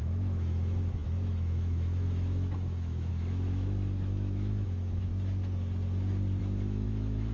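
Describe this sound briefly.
Side-by-side UTV engine running as it is driven, its pitch rising and falling with the throttle.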